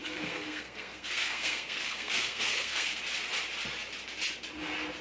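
Aluminium foil crinkling and rustling as it is handled and pulled off a baked pie, with a few light clicks mixed in.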